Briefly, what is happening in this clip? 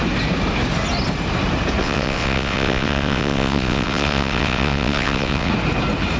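Passenger coaches of a departing steam-hauled train rolling past at low speed, a steady rumble of wheels on the rails.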